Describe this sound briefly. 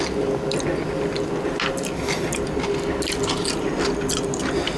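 Close-miked chewing of whole kumquats, peel and all: a string of small wet clicks and crunches at an irregular pace, over a faint steady hum.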